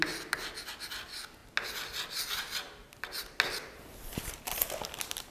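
Chalk scratching on a chalkboard in short strokes, with small taps, as words are written.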